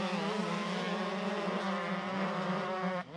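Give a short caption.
Small youth dirt bike engines running hard. Their pitch swings up and down sharply several times as riders work the throttle through a corner and pass close by.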